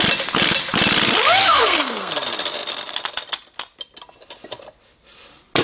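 Pneumatic impact wrench run in reverse to back a nut off a threaded bolt: a burst of rapid hammering, then the air motor spins free and winds down with a falling whine about one and a half seconds in. A few light clicks follow, and there is a second short burst of the wrench near the end.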